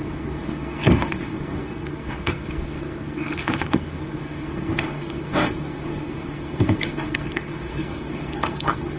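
Light clicks and knocks of chopsticks, ceramic plates and clear plastic takeout boxes as dim sum is moved from the boxes onto the plates: a scattering of separate taps, the sharpest a little over half a second in.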